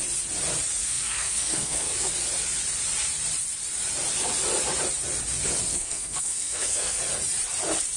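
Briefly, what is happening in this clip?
High-pressure washer jet spraying a muddy truck wheel and tyre: a steady hiss of water, with the splashing swelling and fading as the jet moves over the rim and tread.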